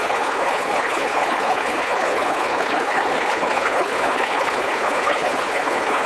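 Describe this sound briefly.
Shallow, rocky mountain river flowing over and between stones: a steady, unbroken rush of running water.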